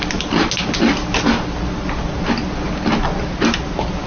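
Mouth-closed chewing of a crisp chocolate-coated biscuit: scattered crunches, several in the first second and a half, fewer after, and one sharp click near the end.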